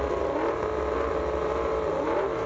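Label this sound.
motorcycle engine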